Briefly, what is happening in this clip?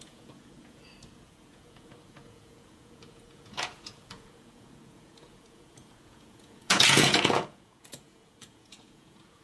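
Plastic Lego bricks and figures being handled, with small clicks and knocks.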